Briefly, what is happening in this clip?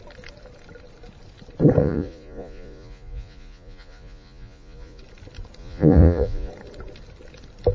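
Underwater sound picked up through a camera's waterproof housing while a diver swims with a speargun.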